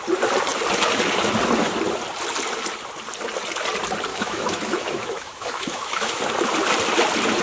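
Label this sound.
sea waves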